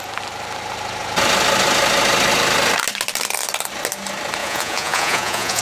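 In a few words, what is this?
plastic crushing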